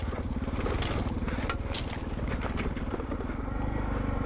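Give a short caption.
Dual-sport motorcycle engine pulling under load up a steep, loose rocky climb, with stones knocking and crunching under the tyres.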